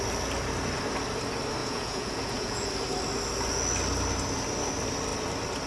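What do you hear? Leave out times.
Steady outdoor ambience: a low rumble of wind on the microphone, with a thin, steady high drone of crickets or other insects.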